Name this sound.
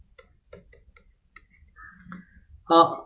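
stylus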